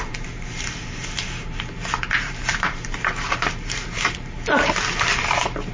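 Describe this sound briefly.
Paper backing being peeled slowly off adhesive vinyl letters stuck to reused transfer tape.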